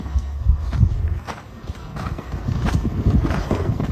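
Wind buffeting the phone's microphone in a heavy, uneven low rumble, with irregular footsteps on dirt ground.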